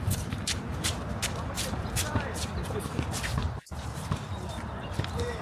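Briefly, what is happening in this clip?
Outdoor pickup basketball game: a basketball bouncing and dribbled on the asphalt court and players' feet running, as scattered knocks, with voices of players calling out now and then.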